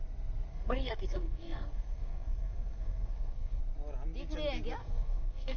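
Steady low road and engine rumble of a car in motion, heard from inside the cabin. Short stretches of people talking come in about half a second in and again around three and a half to four and a half seconds in.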